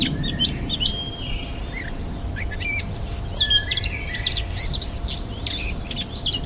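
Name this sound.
birds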